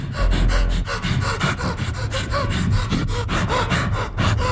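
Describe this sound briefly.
A boy panting and gasping in rapid, frightened breaths, with small whimpers.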